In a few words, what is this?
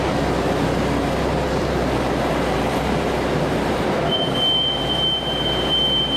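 tractor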